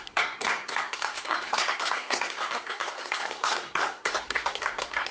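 Audience applauding at the end of a spoken-word poem: many separate sharp hand claps close together.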